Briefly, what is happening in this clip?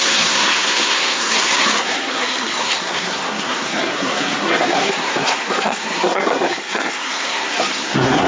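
Water splashing and wind on the microphone.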